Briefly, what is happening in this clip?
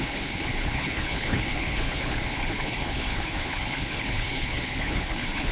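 Steady rush of air past the cockpit of a PW-6U glider on its landing approach, with no engine.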